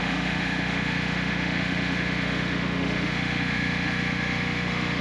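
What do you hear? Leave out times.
Engine of a Turbosawmill swingblade circular sawmill running steadily, its note shifting a few times.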